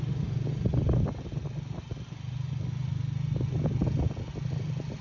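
A vehicle's engine running steadily at speed, heard from on board, with rattling and knocks from the vehicle that cluster about a second in and again near four seconds.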